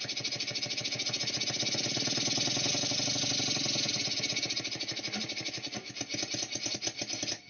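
Stuart No. 4 model steam engine running on compressed air: a fast, even beat of exhaust puffs with a hiss. It grows louder, then fades, and the beats slow and stop near the end.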